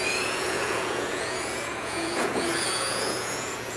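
Several 1/10-scale electric radio-controlled touring cars racing on a carpet track: a pack of high-pitched motor whines rising and falling in pitch as the cars accelerate and slow, over a steady hiss.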